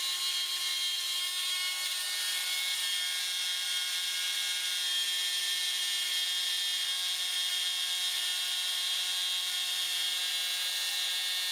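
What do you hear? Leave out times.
Proxxon mains-powered rotary drill running at high speed, about 20,000 RPM, in a pantograph engraver, its small cutter milling holes in a model locomotive chassis: a steady high-pitched whine.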